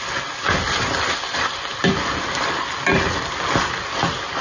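Wooden spoon stirring ground beef and vegetables in a steel frying pan, the food sizzling steadily, with the spoon scraping and knocking against the pan about five times.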